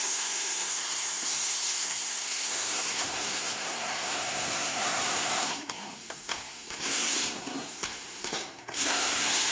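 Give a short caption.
Automated industrial sewing machine on a mop-fringe production line running and stitching.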